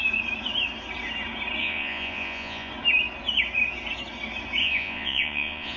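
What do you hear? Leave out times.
Small birds chirping continuously in many short, overlapping calls: woodland birdsong from a cat-TV video playing on a television.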